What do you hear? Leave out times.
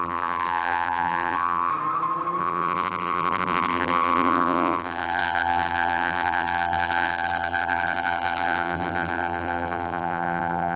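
A rear-wheel-drive sports car doing J-turns: the engine revs hard, rising through the gears, over long tyre squeals as the car is flung round and driven away. The squealing breaks off and starts again a few times across back-to-back runs.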